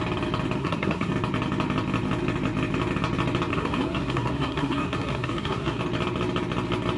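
1973 Evinrude 65 hp two-stroke outboard motor, just restarted and catching at once, running steadily, then shut off near the end, its sound falling away.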